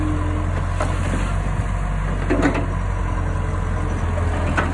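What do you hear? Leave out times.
Case 445CT compact track loader's diesel engine running steadily under load, its pitch dipping and rising as the boom and bucket work. A few sharp knocks stand out.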